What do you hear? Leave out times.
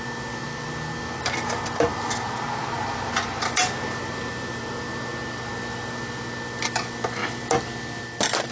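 Small metal hardware clicking and tapping on an aluminium amplifier chassis as nuts and washers are fitted onto hex socket bolts.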